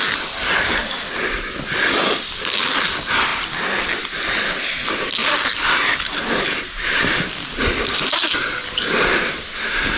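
Rope-climbing gear on a caving rope: short zipping scrapes as the ascenders are pushed up the rope during the climb, repeating every two to three seconds.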